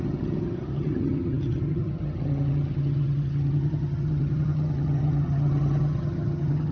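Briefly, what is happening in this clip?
A 6.7-litre Cummins inline-six turbodiesel running steadily at its raised factory high idle with the exhaust brake engaged, heard from outside the truck.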